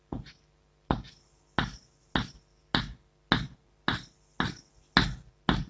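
Chalk on a chalkboard drawing a dashed line: about eleven short strokes in an even rhythm, a little under two a second.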